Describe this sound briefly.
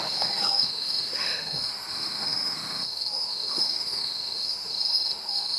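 Night chorus of crickets: a continuous high-pitched pulsing trill.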